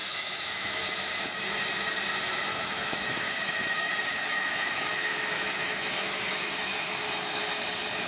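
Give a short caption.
Jet engines of a Bombardier CRJ-700 running as it taxis, a steady whine with high tones.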